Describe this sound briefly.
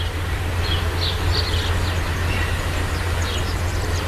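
Steady low rumble of a distant diesel freight train, with birds chirping over it in many short calls.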